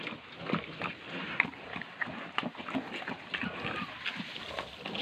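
Pigs grunting softly amid many small clicks and rustles as newborn piglets root and eat in loose feed on the pen floor.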